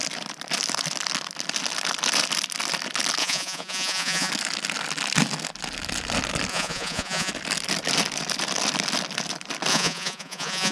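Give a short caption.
Clear plastic packaging bag crinkling and rustling continuously as a pair of boxing gloves is worked out of it by hand.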